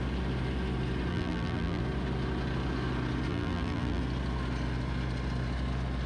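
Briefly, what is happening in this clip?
Roller compactor's engine running steadily at a constant speed as it rolls a compacted rock base, a loud, even drone with no revving.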